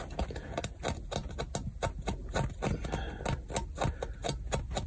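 Hand polishing of a newly fitted crankshaft bearing in a Honda CX500 engine block, smoothing off small marks: a quick, irregular run of short rubbing strokes, about four a second.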